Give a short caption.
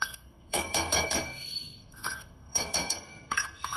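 A small glass bowl clinking against a steel kadhai as the last of the melted ghee is knocked out of it, in several quick runs of sharp, ringing clinks.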